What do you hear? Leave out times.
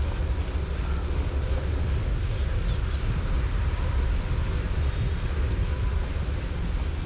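Steady wind rush and low rumble on the microphone of a camera moving along a path.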